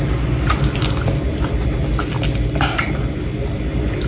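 Metal fork working through cheesy baked spaghetti squash strands, soft wet squishes with small scattered clicks and one sharper tick about three seconds in.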